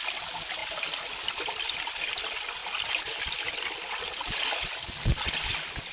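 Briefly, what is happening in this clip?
Underwater water noise heard through the submerged boat camera's microphone: a steady crackling hiss with many faint, scattered clicks and occasional soft knocks.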